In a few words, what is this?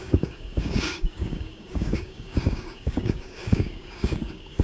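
footsteps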